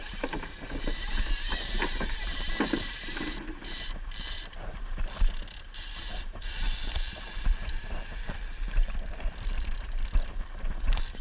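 Baitcasting trolling reel ratcheting as the angler reels in a hooked salmon, with irregular clicks over the rush of wind and water around the boat.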